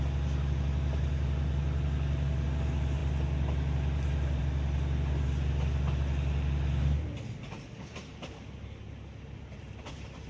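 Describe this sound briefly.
A moving train heard from on board.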